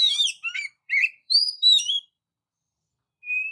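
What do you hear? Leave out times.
Oriental magpie-robin (kacer) singing. It opens with a burst of rapid, varied chattering notes.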